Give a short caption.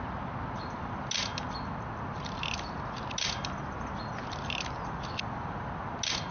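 Small birds chirping.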